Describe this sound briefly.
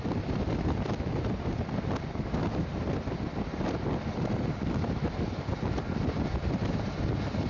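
Steady rush of wind on the microphone from a vehicle moving at road speed, with a low steady drone underneath.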